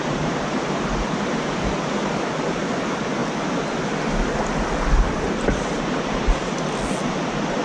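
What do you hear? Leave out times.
Small trout creek's water rushing steadily over shallow riffles, an even wash.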